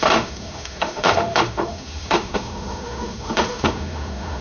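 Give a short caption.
Sliced onions and mustard seeds frying in oil in a pan, stirred with a wooden spatula: sharp crackles and pops in quick, irregular succession.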